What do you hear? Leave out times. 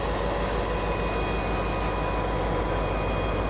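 Class 59 diesel locomotive 59201, its EMD two-stroke V16 engine running under power as it hauls a train past, with the coaches rolling by behind.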